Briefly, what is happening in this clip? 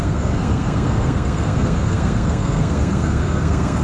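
Steady, loud low rumble of a Boeing 747-400's four turbofan engines and rushing air, heard inside the cabin during the initial climb after takeoff.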